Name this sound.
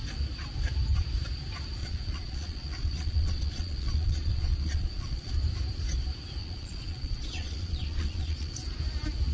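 insect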